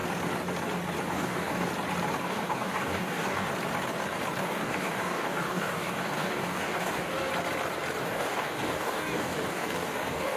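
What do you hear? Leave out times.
Kubota rice combine harvester's diesel engine running steadily under load while it cuts and threshes rice, a continuous even engine drone.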